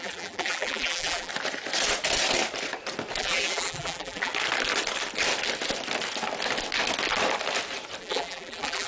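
Brown paper wrapping covered in clear packing tape crinkling and tearing as a parcel is pulled open by hand, in irregular rustling bursts with sharp crackles.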